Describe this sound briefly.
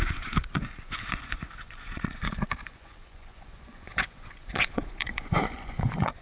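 Handling noise of a waterproof camera being dipped into the water through an ice-fishing hole: irregular knocks and scrapes against the housing over a hiss of moving water.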